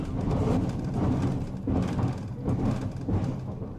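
Tram running between stops, heard from inside the car: a steady low rumble of wheels on rails and running gear.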